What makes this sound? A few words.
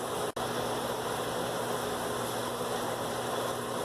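aquarium pump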